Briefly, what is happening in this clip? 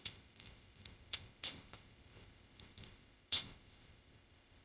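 Sharp plastic clicks and knocks of LEGO bricks as a large brick-built model is handled.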